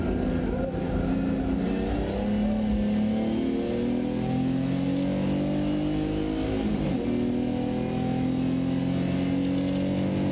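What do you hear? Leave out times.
BMW 325 race car's straight-six engine pulling hard under acceleration, heard from inside the stripped cabin.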